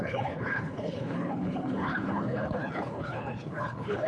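Indistinct voices of several people talking and calling out at once, spectators and players at a high school boys' soccer match, with no words standing out clearly.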